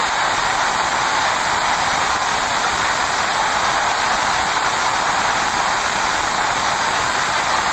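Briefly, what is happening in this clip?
Fast-flowing floodwater rushing and churning beneath a bridge, a steady loud noise of torrential water.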